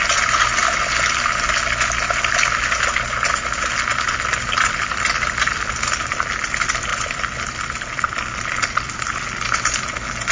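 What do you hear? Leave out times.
Eggs frying in hot fat in a pan, a dense sizzle with sharp crackles and pops.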